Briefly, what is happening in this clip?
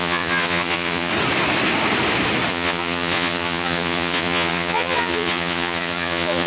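Floodwater rushing through a breach in an earthen embankment: a steady, unbroken rush of churning muddy water cascading over the broken bank.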